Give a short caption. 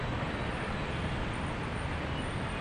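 Steady road-traffic rumble from the surrounding flyovers and roads: an even, unbroken noise with no distinct events standing out.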